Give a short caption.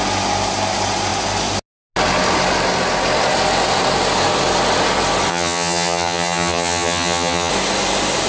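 Old 480 diesel tractor engine running steadily while driving a wheat thresher, the thresher's whirring mixed in with the engine.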